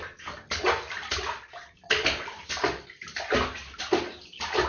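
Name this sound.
water splash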